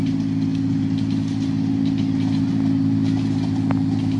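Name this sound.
diesel locomotive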